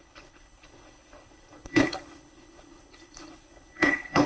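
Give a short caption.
Three sharp chops of a knife through a large silver carp onto a cutting board, as its head is cut off.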